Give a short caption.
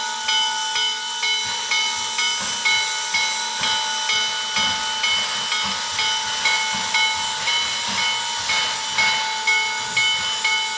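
Chesapeake & Ohio 2-6-6-2 Mallet steam locomotive No. 1309 getting under way, with a regular exhaust chuff over steady steam hiss.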